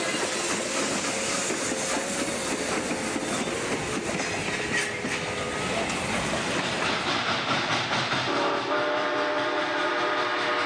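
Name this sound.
train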